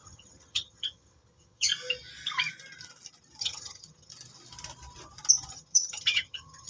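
Java sparrows bathing in a shallow bowl of water: irregular bursts of splashing and wing-flicked water, with short chirping calls mixed in.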